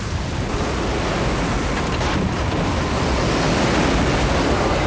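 Tornado wind: a steady, dense rush that grows a little louder toward the end.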